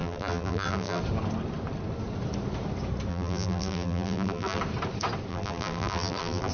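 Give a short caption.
Inside a moving double-decker city bus.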